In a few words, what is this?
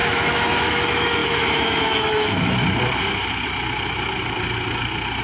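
tractor engine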